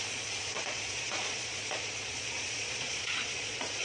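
Onion-tomato masala sizzling steadily in a frying pan as boiled potato chunks are slid in off a plastic cutting board, with a few light knocks, the loudest near the end.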